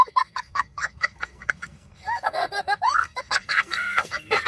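A young boy laughing hard: first a quick run of short, high cackles, then longer laughs that rise and fall in pitch from about two seconds in.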